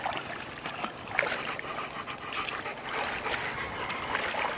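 Shallow sea water splashing and sloshing as dogs wade through it, small irregular splashes over a steady wash of water.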